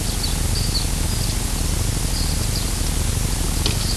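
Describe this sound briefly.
Steady low wind rumble on the microphone, with faint short high chirps of small birds scattered through it.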